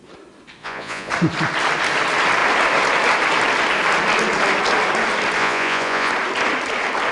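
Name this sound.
applause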